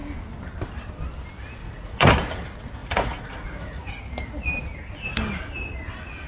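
Small birds chirping faintly and intermittently, with one sharp loud knock a little over one and a half seconds in and a few softer clicks later.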